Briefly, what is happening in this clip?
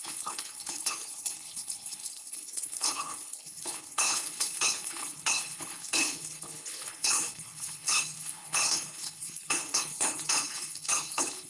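Tempering of mustard seeds, cumin, urad and chana dal, curry leaves and chilies sizzling in oil in a stainless steel pan while a metal spoon stirs it, with frequent sharp clicks and scrapes of metal on the pan.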